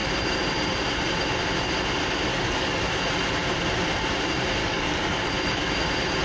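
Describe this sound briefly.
Fouga Magister's twin Turbomeca Marboré turbojets running steadily in flight, heard inside the cockpit: an even rush of jet noise with a thin, high, steady whine over it.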